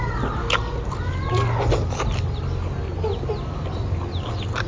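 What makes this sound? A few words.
chicken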